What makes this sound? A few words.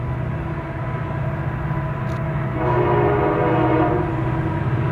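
train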